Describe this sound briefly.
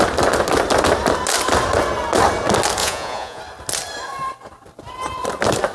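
A step team stepping in unison on a wooden stage.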